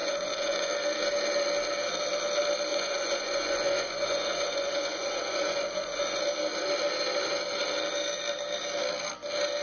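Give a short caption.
Bench grinder running with a steady whine while a steel hex key is pressed against the spinning grinding wheel, grinding metal with a continuous rasp.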